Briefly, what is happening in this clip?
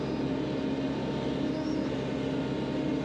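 A steady mechanical hum holding two even tones.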